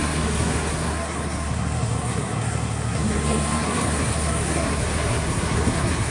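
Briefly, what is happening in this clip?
Hydraulic power unit of a mobile car-shell baler running steadily under load, a constant motor drone with a high whine that dips in pitch and recovers several times as the press lids work.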